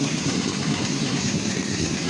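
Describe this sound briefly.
Motor vehicle engines and road traffic.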